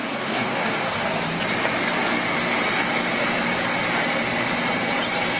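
Steady din of a busy street-food stall: a continuous dense hiss with indistinct voices mixed in. A faint thin high tone joins about a second in.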